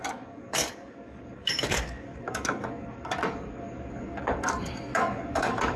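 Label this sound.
power drill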